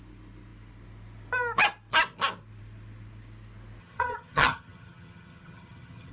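Rubber chicken toy squeaked twice, each squeak answered by a puppy's short high barks: three quick barks after the first, one after the second.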